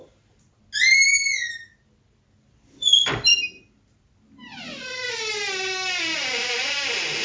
Sound effects > Objects / House appliances
DOORCreak-Samsung Galaxy Smartphone Master Bathroom, Squeaks Nicholas Judy TDC
Master bathroom door squeaking and creaking.